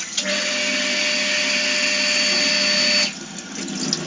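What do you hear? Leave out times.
Tap water running into a stainless-steel bowl of rice in a sink.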